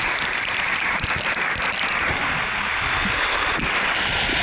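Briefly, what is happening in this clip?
Small waterfall pouring and splashing onto rock, heard from right behind the falling curtain of water, with scattered sharp clicks of drops striking close by.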